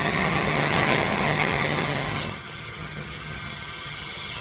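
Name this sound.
electric train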